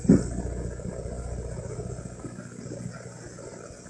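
Low, steady rumble of a vehicle engine running, with a brief voice-like sound about a third of a second in.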